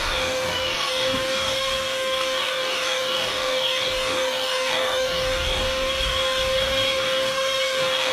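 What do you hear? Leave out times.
Vacuum cleaner switched on.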